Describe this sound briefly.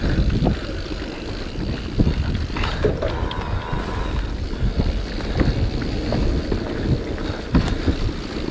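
Full-suspension electric mountain bike riding a bumpy dirt forest trail: steady tyre rumble with frequent knocks and rattles as the bike goes over roots and ruts.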